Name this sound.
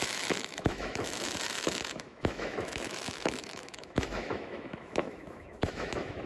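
fireworks cake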